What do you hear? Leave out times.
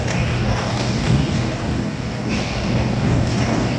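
Inline hockey play: repeated sharp clacks and knocks of sticks and puck against the plastic floor and the boards, with players calling out in a large echoing rink.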